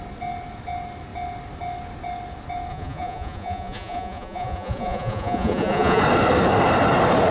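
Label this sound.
level crossing bell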